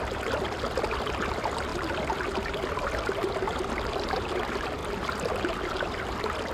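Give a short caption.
Creek water running and splashing over rocks: a steady, unbroken rush with many small splashes throughout.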